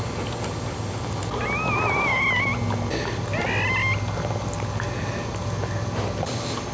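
Newborn Cairn Terrier puppy crying: two high, wavering squeals, the first about one and a half seconds in and the second, shorter and rising, about three and a half seconds in.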